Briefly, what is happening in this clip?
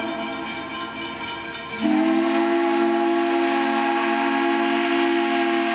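Steam locomotive No. 58 (an 0-6-0) blowing its whistle in four blasts, long, long, short, long: the grade-crossing signal as it approaches a road crossing. After the last blast, steam hiss and the sound of the approaching engine remain.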